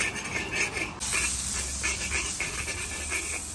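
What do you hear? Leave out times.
Thin flat rice noodles (kuey teow) sizzling in hot oil in a carbon-steel wok, with a metal spatula repeatedly scraping and clanking against the wok as they are stir-fried.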